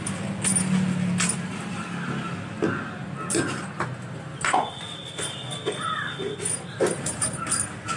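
A wet cloth wiped and dabbed over a concrete floor, spreading a mud-and-water wash, with scattered soft slaps, scuffs and small clicks as it is worked and dipped in a plastic bucket.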